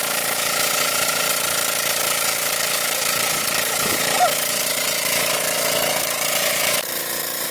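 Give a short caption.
Engine of a large-capacity water pump running steadily with a dense mechanical drone.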